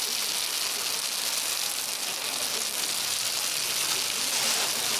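Triangle dumplings frying in hot oil, a steady sizzle with no pauses.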